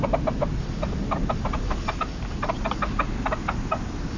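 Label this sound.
dog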